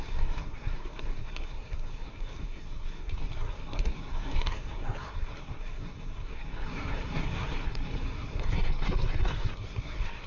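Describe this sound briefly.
Giant Stance mountain bike riding fast downhill on a rough dirt trail: wind rushing over the microphone and tyres rolling over dirt and rock, with irregular knocks and rattles from the bike over bumps.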